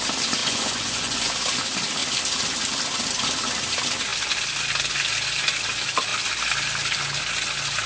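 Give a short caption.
Pork fat sizzling steadily as it renders down into lard, with a few sharp pops.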